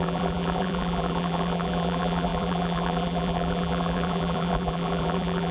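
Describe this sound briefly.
Yamaha XJ6F's 600cc inline-four engine running at a steady cruising pace, with wind noise on the microphone.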